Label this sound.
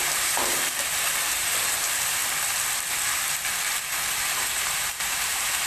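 frying onions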